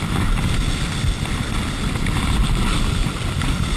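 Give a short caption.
Skis hissing and scraping over groomed snow in a run of turns.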